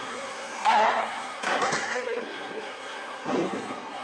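Radio-controlled buggies running on an indoor track, with sudden thuds and knocks from cars hitting the track, loudest about a second in, then a sharp knock shortly after and another thud near the end.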